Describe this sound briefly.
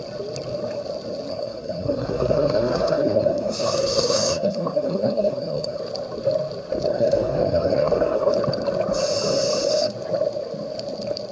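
Scuba diver breathing through a regulator underwater.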